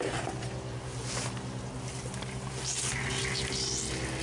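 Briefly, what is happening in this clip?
The heavy steel lid of an offset smoker's cooking chamber being opened.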